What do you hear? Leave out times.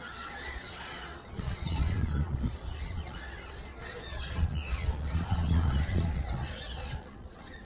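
A troop of monkeys squealing and screeching over a constant din of many animals during a territorial fight.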